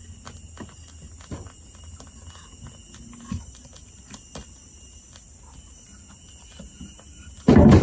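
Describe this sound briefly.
Sticks of firewood knocking against each other and the metal firebox as they are fed into a wood fire: a few scattered sharp knocks.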